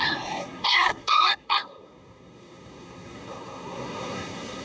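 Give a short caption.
A dog whining and yelping in runs of short, high-pitched cries that rise and fall in pitch.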